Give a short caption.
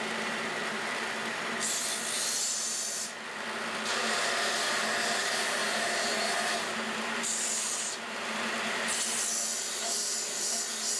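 Benchtop band saw running with a steady motor hum, its blade cutting through small pieces of wood.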